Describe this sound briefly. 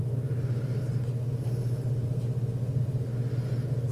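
Steady low background hum, with faint soft brush strokes dabbing acrylic paint onto a small canvas now and then.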